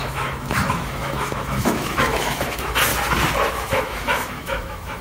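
Rottweilers panting as they jostle at play, with a few sharp clicks.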